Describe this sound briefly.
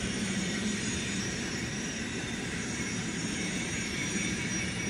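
Sound decoder of an N-scale model of a Union Pacific 8,500 hp gas-turbine locomotive playing its steady turbine whine and rumble through the model's small onboard speaker.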